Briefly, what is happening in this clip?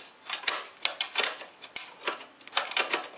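Steel spanner clinking and scraping against a tight 14 mm nut on a Honda CD 70 as the nut is worked loose in short turns.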